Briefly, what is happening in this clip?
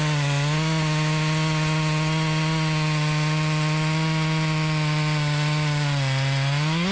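Stihl MS 462 two-stroke chainsaw cutting through a thick tree trunk. Its pitch dips and recovers again and again as the chain bogs under load in the cut.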